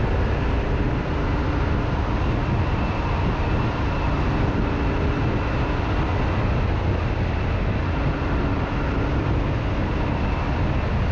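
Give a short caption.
Yamaha Ténéré 700's parallel-twin engine running as the motorcycle rides along, under a steady rush of noise.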